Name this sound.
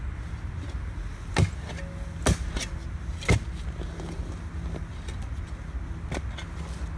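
spade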